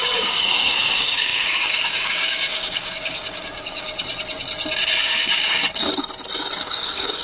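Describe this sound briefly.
Pedestal drill press boring a hole through a stainless steel spoon lure blank: a loud, high-pitched grinding of the bit cutting metal.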